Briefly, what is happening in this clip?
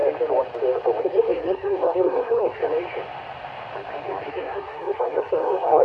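A weather radio broadcast voice reading a weather bulletin through the small speaker of a Midland weather alert radio. It sounds narrow and thin, with a few short pauses between phrases.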